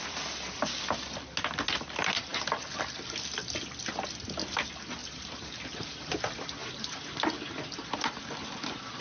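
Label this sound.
running water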